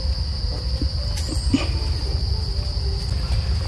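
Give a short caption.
Steady high-pitched insect drone throughout.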